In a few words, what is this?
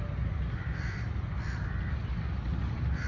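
crow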